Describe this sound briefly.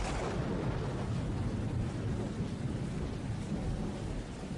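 Thunderstorm: steady rain hiss.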